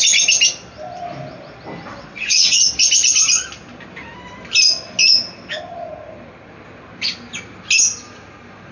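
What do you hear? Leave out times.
Caged lovebirds chirping shrilly.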